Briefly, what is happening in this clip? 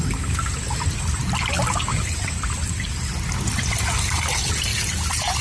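Shallow water trickling and sloshing as a bamboo fish trap is worked loose and lifted out.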